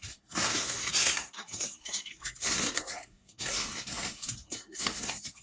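Plastic packaging rustling and kitchen items clattering in a series of irregular bursts.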